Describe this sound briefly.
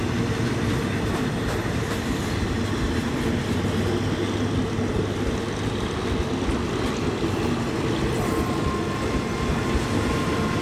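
Passenger train running along the track, heard from inside a third-class coach.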